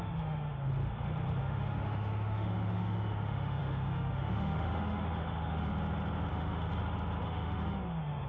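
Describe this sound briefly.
Tracked armoured vehicle's engine running hard, its speed dropping and picking up again several times.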